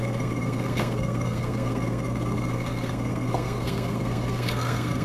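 Room tone: a steady low hum, with a faint click about a second in and another about three and a half seconds in.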